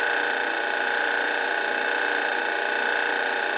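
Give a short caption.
Drill press running steadily with a strong high-pitched whine, cutting into a pistol's steel slide.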